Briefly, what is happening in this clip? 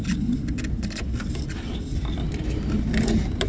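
Gloved hands working on diesel injector return-hose fittings in a van's engine bay: scattered clicks and scrapes of plastic and rubber.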